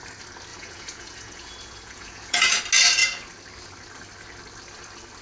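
A steel spoon clattering against the metal kadai twice, about two and a half and three seconds in, the second the louder, over a faint steady hiss from the curry simmering on the gas stove.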